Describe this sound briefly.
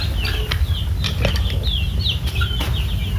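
Young chickens peeping continuously in a pen, with some lower clucking later on, over a steady low hum.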